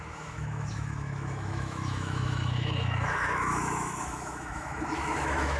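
A motor engine running close by, its hum growing louder to a peak about three seconds in, easing, then swelling again near the end.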